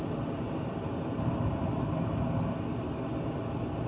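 A wooden spoon stirring thick melted cheese in a stainless steel saucepan, over a steady low background noise.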